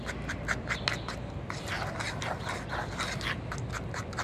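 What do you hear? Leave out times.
A small brush stirring and scraping a thick sauce in a wooden bowl.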